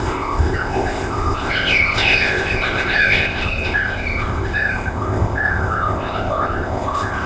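Squawking animal calls from a jungle scene playing on a television. A run of short, high squeals and chirps starts about one and a half seconds in.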